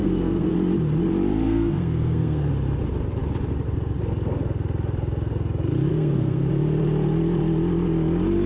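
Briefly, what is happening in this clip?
Adly Hurricane 500 quad's engine under way, its pitch rising and falling again and again as the throttle is opened and eased off.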